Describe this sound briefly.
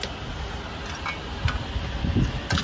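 Light metallic clinks and knocks as a steel bracket, screw and washers are handled and set against the roof trim's grab-handle mount. The clicks are scattered.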